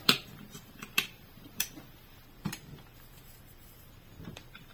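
Light clicks and taps of small die-cast toy vehicles being handled and set down on a tabletop: about four sharp clicks in the first three seconds, then a faint one near the end.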